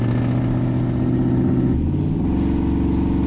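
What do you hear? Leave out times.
Ford F-150's 5.4-litre Triton V8 through straight-piped true dual exhaust while the truck drives.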